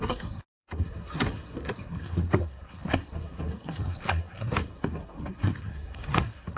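Oars dipping and splashing as a small wooden dinghy is rowed through choppy water, with wind rumbling on the microphone. The sound drops out completely for a moment about half a second in.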